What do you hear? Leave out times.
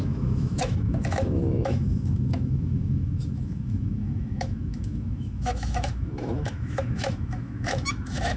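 Irregular clicks and knocks of solar tiki torch parts being handled and fitted together by hand, over a low steady rumble.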